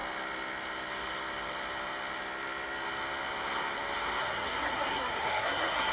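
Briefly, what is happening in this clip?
Jawa 20 Pionýr moped's small single-cylinder two-stroke engine running steadily under way.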